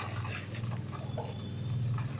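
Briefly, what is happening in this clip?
Scattered light taps and clicks of a wooden cutting board and a plastic-wrapped stack of martabak wrappers being handled, over a steady low hum.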